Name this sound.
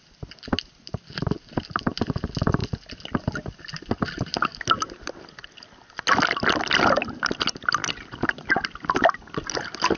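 water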